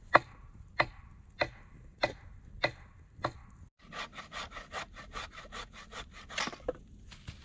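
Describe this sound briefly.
Wood striking wood.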